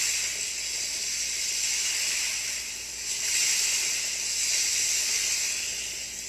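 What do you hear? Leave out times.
Ocean surf.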